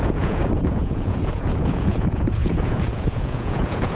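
Wind buffeting an action camera's microphone on a fast mountain-bike descent, over a steady rumble of tyres on a dirt trail, with frequent small knocks and rattles of the Kross Soil 1.0 bike over bumps.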